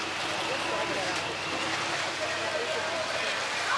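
Indistinct voices of people aboard a tour boat over a steady wash of boat engine and water noise.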